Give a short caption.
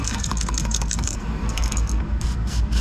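A PCV valve being shaken in repeated runs, its internal check valve rattling quickly; a free rattle like this shows the valve is moving and not stuck. Short hisses of aerosol mass airflow sensor cleaner sprayed into it come between the shakes.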